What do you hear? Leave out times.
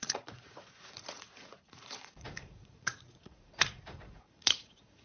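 Slime being pressed, squeezed and kneaded by hand, giving sticky crackling and popping clicks.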